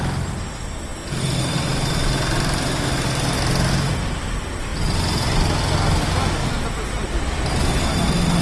Milan, Borgogna Str, construction
morning walk around Milan, construction works, street ambience
Milan, Italy, 23 April 2010, 07:39